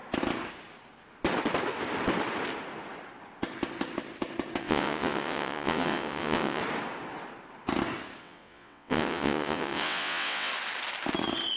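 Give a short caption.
A Gemstone Thunder Dragon 62-shot, 30 mm consumer firework barrage cake firing: rapid volleys of launch shots and crackling bursts in several runs that start abruptly and fade.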